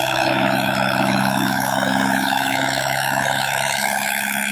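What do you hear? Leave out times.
Farmtrac 60 tractor's diesel engine running steadily under heavy load as it pulls two disc harrows through the soil, its exhaust smoking black.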